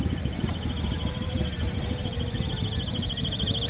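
Wind rumbling on the microphone, with a high-pitched, rapidly pulsing buzz that grows louder in the second half.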